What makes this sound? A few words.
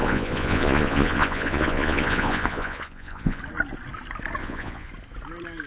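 water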